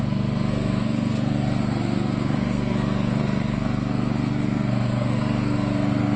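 Portable petrol-engine water pump running steadily, pumping water out through its discharge hose.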